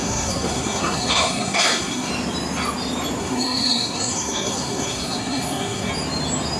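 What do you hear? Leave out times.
BEML D155A crawler dozer's Cummins KT1150 six-cylinder diesel running steadily under the high squeaks and clatter of its steel tracks.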